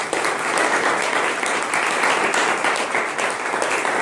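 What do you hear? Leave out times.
Audience applauding: many people clapping at once, a steady, dense patter of claps.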